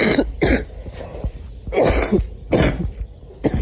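A person coughing close to the microphone: five harsh coughs in three bouts, the first the loudest.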